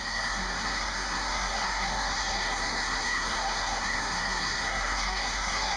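Recon 10.5K electric winch running under load, a steady whine as it hauls the Jeep up the ledge.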